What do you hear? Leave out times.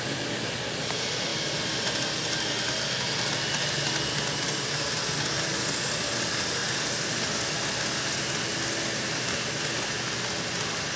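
Model freight train running by on its layout.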